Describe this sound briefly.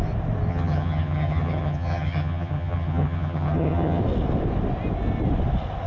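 Wind rumbling on the camera microphone, with faint distant voices of players and spectators over it.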